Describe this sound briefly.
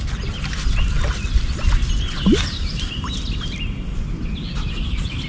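Outdoor ambience: wind buffeting the microphone, with birds calling intermittently.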